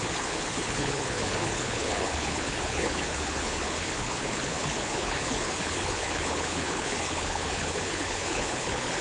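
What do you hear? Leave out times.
Shallow river water flowing steadily, a constant rushing sound.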